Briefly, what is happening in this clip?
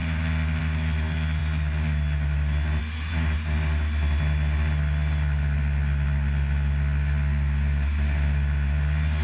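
Snowmobile engine running steadily at cruising speed over a constant hiss.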